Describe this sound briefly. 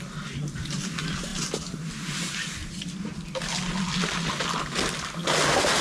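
Hot tea poured from a metal kettle into paper cups, a trickling splash into the cup.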